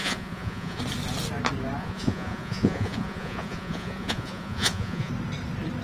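Playing cards being handled on a wooden table, giving a few light clicks and snaps, over a steady low hum, with faint voices in the background.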